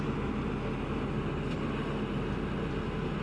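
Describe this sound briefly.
Kato mobile crane's diesel engine running steadily as it hoists, a continuous low mechanical rumble.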